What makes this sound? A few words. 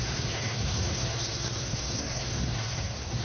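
running water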